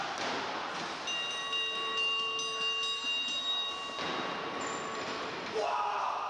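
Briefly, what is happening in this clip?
Heavy thuds of wrestlers hitting the canvas mat and ropes of a wrestling ring.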